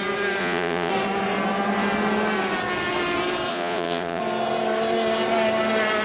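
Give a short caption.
Several 350cc two-stroke racing outboard engines running flat out as a pack of race boats passes. Their overlapping engine notes drift slightly in pitch.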